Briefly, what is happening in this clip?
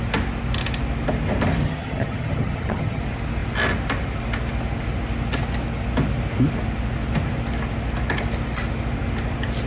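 Scattered small clicks, knocks and creaks of the plastic active grille shutter parts and their retaining clip being squeezed and pushed by hand.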